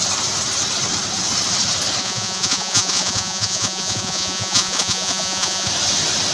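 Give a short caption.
FMWorld rice combine harvester running steadily as it cuts and threshes rice.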